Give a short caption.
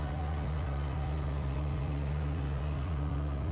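Bobcat MT100 mini track loader's diesel engine running steadily at a constant speed while the machine drives on its tracks.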